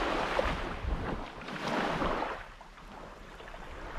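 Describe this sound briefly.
Small waves washing up on a sandy beach, surging and receding.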